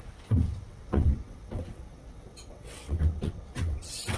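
Scattered knocks and light clatter of hand tools being handled and set down, irregularly spaced, with one sharper knock about half a second in and a short hiss near the end.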